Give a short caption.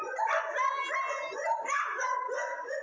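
Many kennelled shelter dogs barking and howling at once, their calls overlapping without a break.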